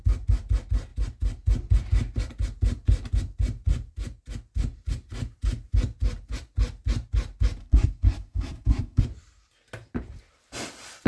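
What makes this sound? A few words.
woodworking tool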